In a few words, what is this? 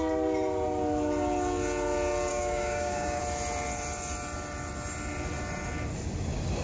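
freight train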